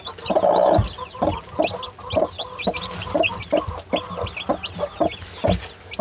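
Broody hen clucking in short low notes, about two a second. Newly hatched chicks peep in high, quick chirps over it.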